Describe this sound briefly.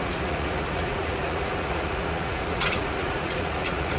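Steady cockpit hum and rumble of a Boeing 737 Classic full flight simulator in simulated flight. A few light clicks come over it.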